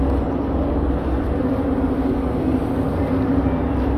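Steady low outdoor rumble with an even hiss above it, with no distinct events in it.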